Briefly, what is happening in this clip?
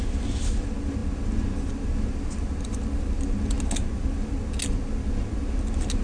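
Steady low background rumble, with a few faint clicks of metal tweezers on a plastic watch case as a spacer ring is fitted into it.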